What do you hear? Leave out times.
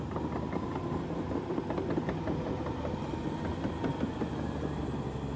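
Caterpillar D6R XL bulldozer's diesel engine working as the dozer pushes soil with its blade, the engine note rising and falling.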